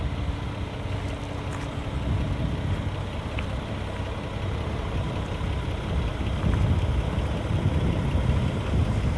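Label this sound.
truck engine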